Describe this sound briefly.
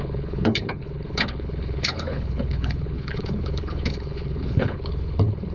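Yamaha 60 hp outboard motor running at low, steady revs on a small aluminium boat.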